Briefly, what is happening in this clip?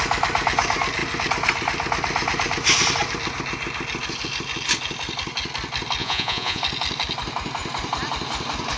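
Single-cylinder diesel engine of a công nông farm truck running with a steady, rapid chugging, with a few sharp clanks.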